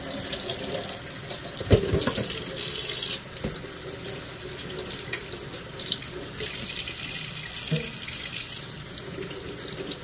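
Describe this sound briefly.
Kitchen tap running into a stainless steel sink while a gutted round scad (galunggong) is rinsed under the stream, with a few sharp knocks.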